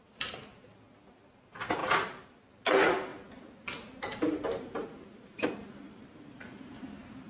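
Knocks and plastic clatter from handling a BPL Cardiart 9108 ECG machine as it is lifted and turned over: a handful of separate bumps, the loudest about two and a half seconds in, with a quick run of smaller clatters just after.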